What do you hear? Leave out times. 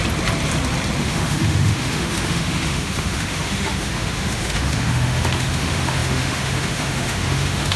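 Steady heavy rain falling in a thunderstorm.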